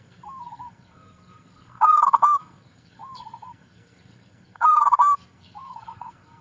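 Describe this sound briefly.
Zebra dove (perkutut) cooing.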